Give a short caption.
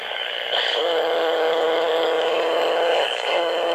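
A portable AM radio picking up a homemade blocking oscillator: harsh static and buzz with whining tones that jump and slide in pitch as the oscillator's potentiometer is turned.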